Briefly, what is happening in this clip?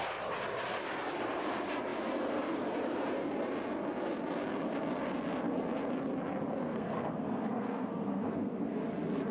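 F/A-18 Hornet fighter jet flying in the air, its twin jet engines giving a dense, steady rushing noise.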